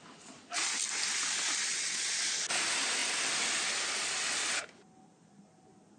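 SONAX pump-pressure sprayer misting water onto a potted plant: a loud, steady hiss of spray that starts about a second in, breaks briefly near the middle, and cuts off after about four seconds.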